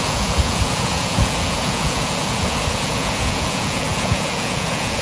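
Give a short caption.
Spring-fed stream rushing steadily, with a low rumble in the first part.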